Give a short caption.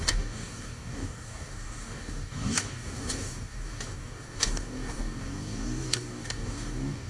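Yamaha motocross bike's engine running at low revs.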